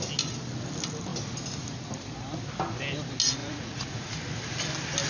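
Lachha parathas sizzling on a large flat griddle, with a metal spatula scraping along the griddle and striking it in a few sharp clinks as the breads are turned.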